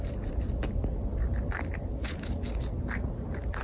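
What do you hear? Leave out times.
Flying squirrel gnawing and chewing sweet potato leaf stems.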